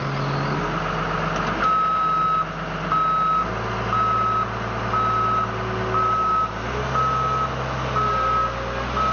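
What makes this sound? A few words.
reversing alarm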